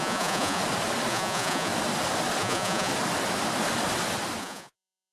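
Clear shallow stream flowing over stones: a steady rush of running water. It fades quickly and cuts off about four and a half seconds in.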